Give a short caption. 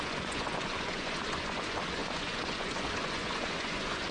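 Steady rain falling: an even hiss dotted with many small ticks of single drops.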